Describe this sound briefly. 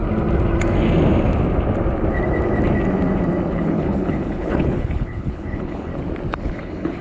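Heavy wind buffeting the microphone of an electric bike riding through rain and wind, with the rumble of tyres on the wet road underneath.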